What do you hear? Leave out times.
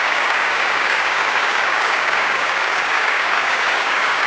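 Audience applause in a concert hall, breaking out straight after the orchestra's final chord and going on steadily as a dense, even clapping.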